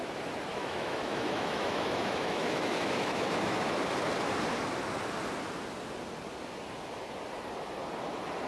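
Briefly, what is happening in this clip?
Small sea waves breaking and washing up a sandy beach.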